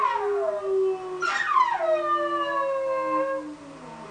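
Miniature collie howling in long howls that slide down in pitch. A new howl starts about one and a half seconds in and another right at the end. A man howls along on a lower, steadier note.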